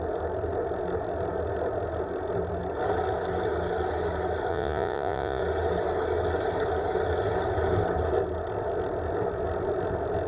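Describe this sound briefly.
Steady road and wind rumble picked up by a handlebar-mounted camera on a road bike rolling along a paved street.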